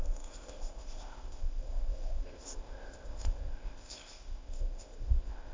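Felt-tip marker scratching across paper as colour is filled in: short scratchy strokes a few times a second at an uneven pace, over a low steady rumble.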